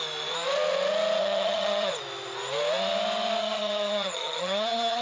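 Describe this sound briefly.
FPV quadcopter's brushless motors whining steadily.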